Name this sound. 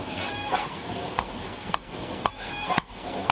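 hammer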